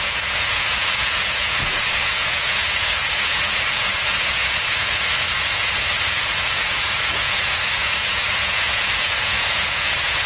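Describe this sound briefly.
Yardlong beans and squash sizzling in a hot frying pan, a steady hiss with a few light clicks.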